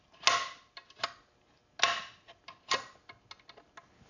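Ford Toploader four-speed's reverse sliding gear and shift rail moved back and forth by hand in the bare cast-iron case to check the shift action, the fork riding the rail's detent notches. Three sharp metallic clacks with a brief ring, about half a second, two seconds and three seconds in, among lighter clicks.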